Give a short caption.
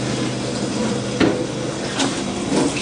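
Water running from a tap into a plastic gallon jug at a sink, with a few light knocks from the jug.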